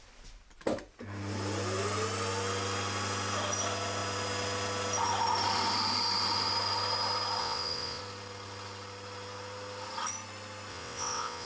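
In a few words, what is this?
milling machine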